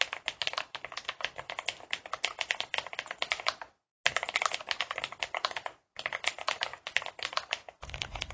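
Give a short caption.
Continuous fast typing on a Lofree Edge low-profile, gasket-mounted mechanical keyboard with Kailh POM 2.0 switches and stock PBT keycaps: a dense stream of soft key clicks, broken by a few brief pauses.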